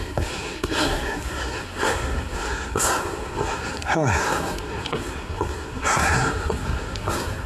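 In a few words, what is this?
footsteps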